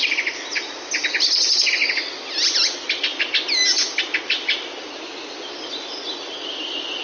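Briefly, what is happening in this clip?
Small birds chirping and trilling, with rapid runs of repeated high notes.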